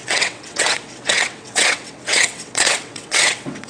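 Tall stainless pepper mill grinding peppercorns, its top twisted by hand in a steady rhythm of short crunching rasps, about two a second.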